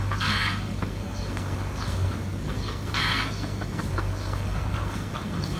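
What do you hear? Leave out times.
Junglefowl calling.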